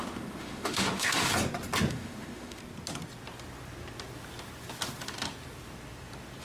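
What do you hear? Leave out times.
Persian kitten's claws clicking and scrabbling on a window screen as it climbs.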